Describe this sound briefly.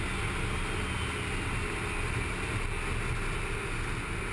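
Toyota Supra engine pulling hard down a race-track straight.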